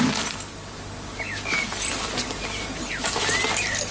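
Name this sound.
knock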